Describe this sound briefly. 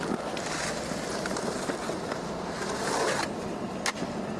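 Skateboard wheels rolling over concrete.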